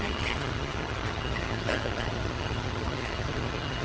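Steady low rumble of outdoor background noise, with a few faint tennis racket-on-ball strikes from a rally.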